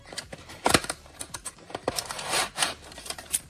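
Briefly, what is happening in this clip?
A small cardboard toy box opened by hand: flaps and card scraping and snapping.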